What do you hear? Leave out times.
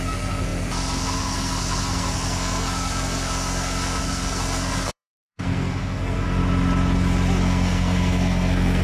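A Fiat 640 tractor's diesel engine running steadily while driving a wheat thresher.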